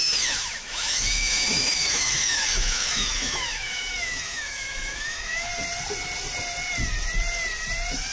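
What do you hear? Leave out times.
Electric fishing reel's motor whining as it winds in line under load.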